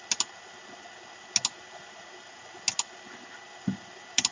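Computer mouse clicking: four quick double clicks spaced about a second and a half apart, with a dull low thump just before the last pair.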